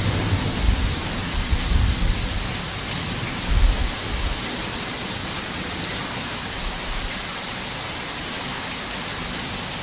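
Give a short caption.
Heavy rain falling in a steady hiss.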